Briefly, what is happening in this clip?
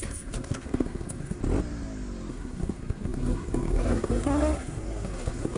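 Trials motorcycle engine at low speed, blipped again and again.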